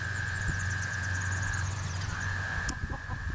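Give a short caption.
Garden birds calling: scattered short chirps and calls over a steady high-pitched drone that drops out briefly a few times.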